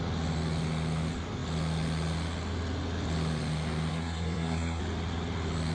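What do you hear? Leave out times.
Carlton 8018 stump grinder on a Bobcat T870 compact track loader grinding a large oak stump. The loader's diesel engine runs hard and steadily under load.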